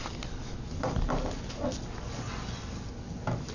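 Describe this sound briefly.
Scattered knocks, clunks and rustling in a room as people get up and move about after a meeting ends.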